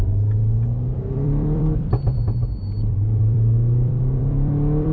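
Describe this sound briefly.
Stage 2+ tuned R56 Mini John Cooper Works, its N14 1.6-litre turbocharged four-cylinder heard from inside the cabin. It drones low at light throttle.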